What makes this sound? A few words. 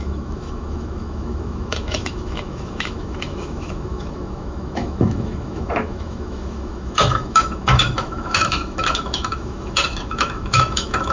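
spoon stirring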